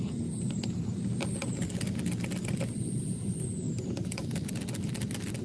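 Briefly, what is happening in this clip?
Scattered light clicks and taps of small screws, a screwdriver and metal engine parts being handled and set down on a padded table, over a steady low hum.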